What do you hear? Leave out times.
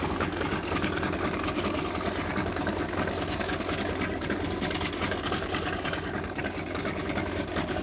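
TBM-3E Avenger's Wright R-2600 Cyclone 14-cylinder radial engine idling steadily, its propeller turning.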